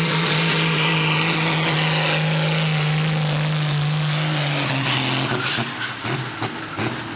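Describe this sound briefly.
John Deere 4440's turbocharged six-cylinder diesel running flat out under heavy load while pulling a weight-transfer sled, a steady, loud drone.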